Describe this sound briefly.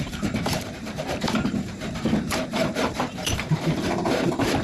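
Hand boring of a tube well.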